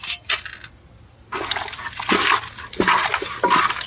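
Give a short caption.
Hands washing cut fish in a pot of water: irregular splashing and sloshing.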